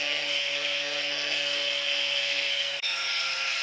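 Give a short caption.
Angle grinder with a thin cut-off disc cutting through the steel of a circular saw blade: a steady high motor whine that dips and wavers as the disc is loaded in the cut, over a harsh grinding hiss.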